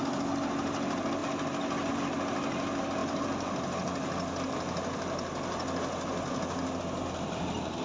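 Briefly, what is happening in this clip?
Belt-driven wheat thresher running steadily while wheat sheaves are fed into it, a continuous mechanical drone with the clatter of the threshing drum.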